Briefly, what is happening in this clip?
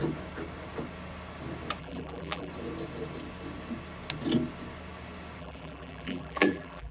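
Sharp metallic clicks and knocks as metal parts are handled on a metal lathe.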